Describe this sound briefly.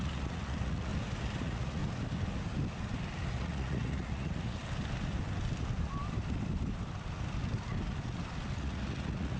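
Strong wind buffeting the microphone, a steady low rumble over the rush of breaking surf.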